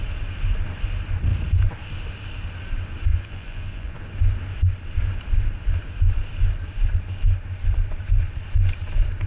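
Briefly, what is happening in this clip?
Mountainboard rolling fast down a dirt and gravel trail: a continuous rumble of wheels on the ground with constant irregular knocks and thumps from bumps, mixed with wind buffeting the helmet-mounted microphone.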